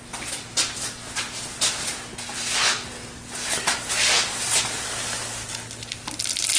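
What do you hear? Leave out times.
Small taps and scrapes of a chisel working the joint between a heavy jatoba cutting board and its waste block.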